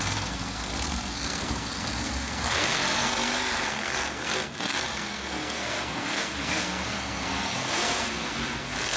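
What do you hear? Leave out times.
Monster truck engines, supercharged V8s, revving hard and running at full throttle across a dirt arena, the pitch climbing and falling again and again, over a loud stadium din with a voice at times.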